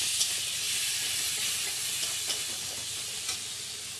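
Tomato pieces sizzling in hot mustard oil with fried onions and ginger-garlic paste in a metal kadai, stirred with a metal spatula that clicks against the pan a few times. The sound cuts off suddenly just before the end.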